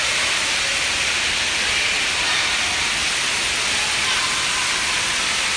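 Steady, even rushing noise with no breaks and no change in level: the ambience of a glass-roofed indoor rainforest exhibit.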